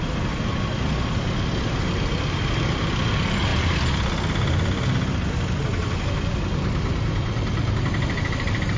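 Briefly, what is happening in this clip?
Steady engine and road noise from a vehicle being driven, a constant low rumble with no pauses.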